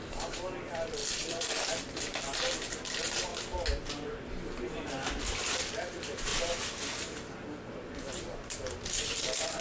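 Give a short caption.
Panini Mosaic football trading cards being handled, shuffled and stacked by hand, along with crinkling foil pack wrappers: a continuous run of small clicks, slides and rustles.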